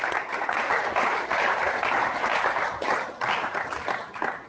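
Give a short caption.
Audience applause.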